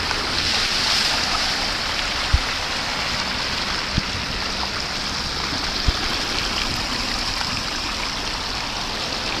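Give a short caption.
Floodwater rushing and splashing into a street storm drain that has just been cleared of a leaf blockage, a steady watery noise that swells and eases several times.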